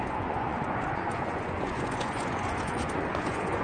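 Footsteps of a person walking on pavement over a steady noise on the microphone, with one sharper tap a little over three seconds in.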